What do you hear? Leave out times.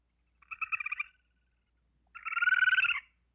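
An animal's repeated loud calls.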